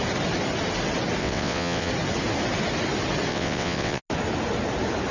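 Muddy floodwater rushing past, a steady even noise. It breaks off for an instant about four seconds in, then carries on.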